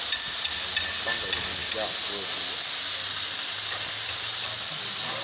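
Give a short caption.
Several CO2 fire extinguishers discharging at once: a loud, steady hiss of carbon dioxide gas escaping.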